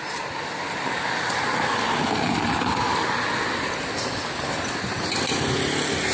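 A motor vehicle passing by, its engine and road noise swelling to a peak about two and a half seconds in and then fading away.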